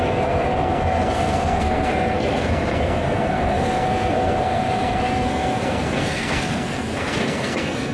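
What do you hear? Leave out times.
1:29-scale model diesel locomotives and freight cars rolling past close by, with a steady tone from the locomotives running over the dense rolling noise of the wheels.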